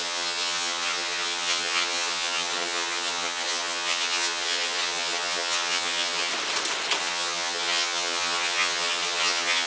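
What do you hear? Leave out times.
Steady rain.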